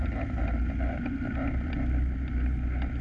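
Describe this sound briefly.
ATV engine running steadily as the quad rides along a dirt trail, heard close up from a camera mounted on the machine, with a deep, constant drone.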